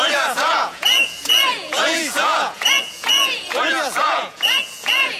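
A crowd of mikoshi bearers chanting in unison as they carry the portable shrine, loud shouted beats about twice a second. A short high-pitched tone recurs in time with the chant.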